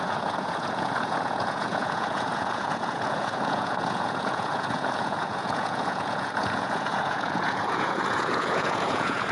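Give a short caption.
Steady rush of muddy water gushing from the open end of a submersible borewell pump's discharge pipe and splashing onto sandy ground, the cloudy first flow of a freshly installed pump.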